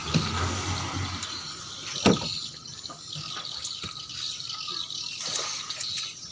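Water splashing and dripping in and around a fishing boat's wet fish hold, with scattered sharp knocks, the loudest about two seconds in.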